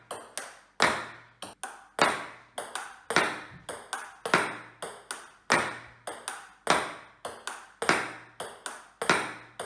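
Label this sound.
table tennis ball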